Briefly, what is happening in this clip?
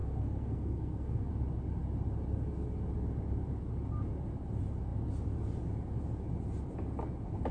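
Steady low rumble of a car's engine and tyres inside the cabin while driving slowly.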